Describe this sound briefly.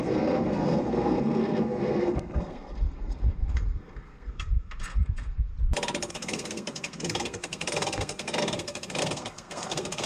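Rattling and clanking of rigging and a hand winch while a trimaran's mast is being raised.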